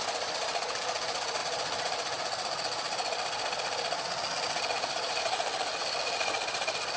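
Wood lathe running with a large wooden blank spinning as sandpaper is pressed against it: a steady sanding hiss over a constant motor whine.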